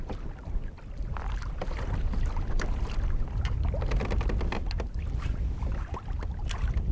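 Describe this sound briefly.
Water sloshing against a Hobie Outback fishing kayak's hull as it moves across open, choppy water, with wind rumbling on the microphone and a few light clicks and knocks from the boat.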